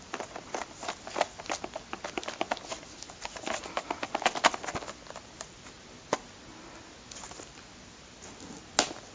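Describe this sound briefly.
Hands struggling to open the packaging of a Blu-ray case: irregular crinkles, scratches and small clicks.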